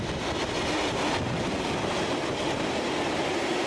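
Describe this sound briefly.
Freight train of hopper wagons passing at speed, with a steady rolling rumble of wheels on rail.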